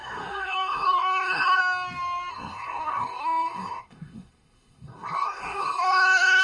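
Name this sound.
cat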